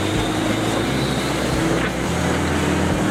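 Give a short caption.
Land Rover Discovery II TD5's five-cylinder turbodiesel engine running under load as the 4x4 crawls through mud on a woodland track, its note shifting up and down with the throttle.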